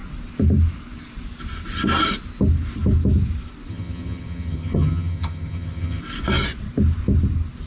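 Knife halving cherry tomatoes, a string of irregular dull knocks as the blade goes through and meets the board, with two sharper clicks about two and six seconds in.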